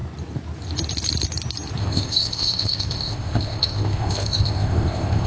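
A small bell jingling in quick, irregular shakes as a kitten plays, strongest in spurts from about half a second in until past the middle, over low rustling.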